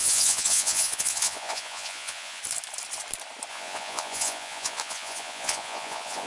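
Small fire of dry twigs catching and crackling, a dense run of crackles at first, then scattered pops with one sharp snap about three and a half seconds in.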